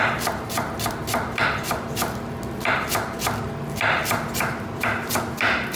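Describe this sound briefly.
Knife chopping fresh coriander on a cutting board: sharp taps in uneven runs of several strokes, with short pauses between runs.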